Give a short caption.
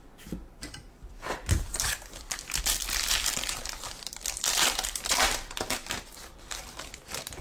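Foil wrappers of Panini football card packs being torn open and crinkled by hand, in four bouts of crackling with quieter handling between.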